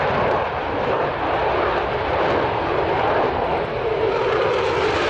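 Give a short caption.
Eurofighter Typhoon's twin Eurojet EJ200 turbofan engines running at high power with afterburners lit as the jet turns, a loud continuous jet noise.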